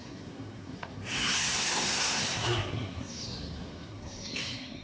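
RC rock crawler's small electric motor and gears whirring for about a second and a half as it drives across a hard floor, with a shorter, fainter whir near the end.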